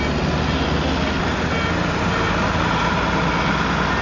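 A steady, even rumble of mechanical noise, like vehicle or engine noise, with a low hum under it.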